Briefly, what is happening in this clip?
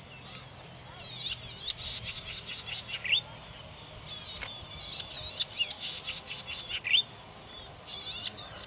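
Golden-headed cisticola singing.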